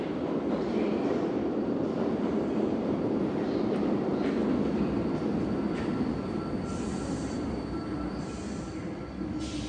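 MF 67 Paris Métro train pulling into an underground station: a loud rumble of wheels on rails that fades as the train slows. Faint steady squeal tones run under it from about four seconds in, and three short high hisses come in the second half as it brakes.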